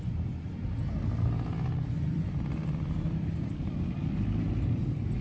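Motor vehicle engine running close by amid street traffic, a loud steady low hum.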